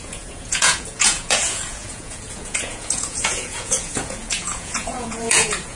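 Two people eating noodles: forks and spoons clicking and scraping on plates, mixed with eating mouth sounds, as a handful of short sharp clicks, the loudest about five seconds in.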